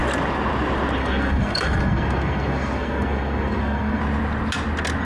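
City street ambience: a steady low hum of traffic with a few sharp clicks, the loudest about one and a half seconds in and a pair near the end.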